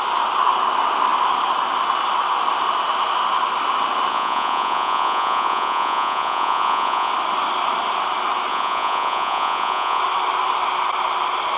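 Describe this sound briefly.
Hair dryer running steadily, a constant rushing blow with a faint whine, heating clear vinyl film so it can be stretched over a goggle lens.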